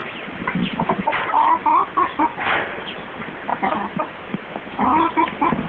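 Chickens clucking in short, scattered bursts of calls, the clearest about a second in and again near the end.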